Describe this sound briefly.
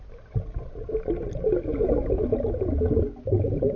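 Shallow river water splashing and gurgling as a hand sweeps through it close to the microphone.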